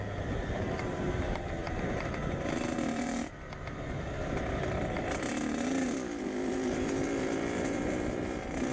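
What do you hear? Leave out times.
Dirt bike engine under hard throttle, its pitch climbing and dropping again and again as the rider accelerates, shifts and backs off.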